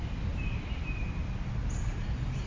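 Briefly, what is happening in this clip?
Outdoor ambience: scattered short bird chirps.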